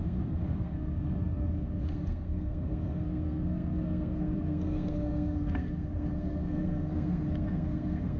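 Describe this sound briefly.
A small engine running steadily at an even speed, a constant-pitched hum that does not rise or fall.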